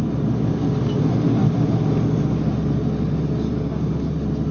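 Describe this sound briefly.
Cabin noise of a De Havilland Canada Dash 8 twin turboprop on final approach, heard from inside the passenger cabin: a steady, even drone of the engines and propellers.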